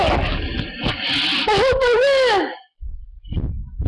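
A high voice making loud, long wavering cries that slide up and down in pitch, twice, with rough noise between them; after a brief drop-out near the three-second mark, low bumps and rumble as the webcam is handled.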